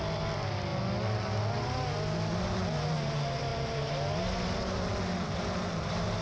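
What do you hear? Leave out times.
DJI Phantom 2 quadcopter's brushless motors and propellers whirring loudly, heard close up from the camera mounted on the drone. The pitch of the whir wavers up and down as the motors change speed to steer the drone.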